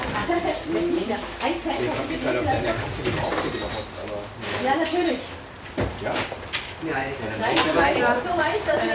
Gleimviertel, Berlin, Deutschland - Berlin. Schlecker-Filiale Schönhauser Allee – Räumungsverkauf
Standort: In der Filiale.
Kurzbeschreibung: Verkäuferinnen, Kassen, Schnäppchenjäger.
Field Recording für die Publikation von Gerhard Paul, Ralph Schock (Hg.) (2013): Sound des Jahrhunderts. Geräusche, Töne, Stimmen - 1889 bis heute (Buch, DVD). Bonn: Bundeszentrale für politische Bildung. ISBN: 978-3-8389-7096-7